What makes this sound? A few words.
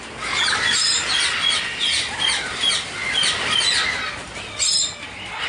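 bird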